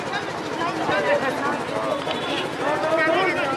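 A voice talking continuously, as in live match commentary, over a steady low hum.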